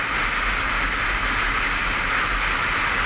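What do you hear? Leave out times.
Steady wind rush and road noise at motorway cruising speed, picked up by a helmet-mounted GoPro on a Honda CBF500 motorcycle, with the bike's parallel-twin engine running steadily underneath.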